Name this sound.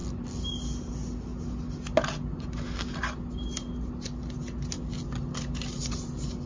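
paper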